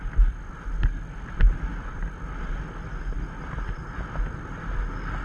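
Horse's hooves thudding on a sandy track in a steady stride rhythm, a little under two beats a second, clearer in the first half. Wind rushes over the microphone throughout.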